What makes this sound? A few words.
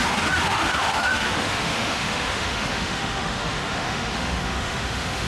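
fire engine siren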